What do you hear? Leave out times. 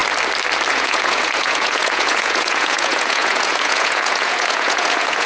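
Theatre audience applauding steadily after a ballet pas de deux, with a few voices calling out over the clapping now and then.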